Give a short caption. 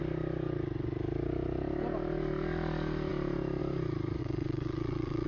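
Hero Xpulse 200's single-cylinder engine running as the motorcycle is ridden along a dirt trail.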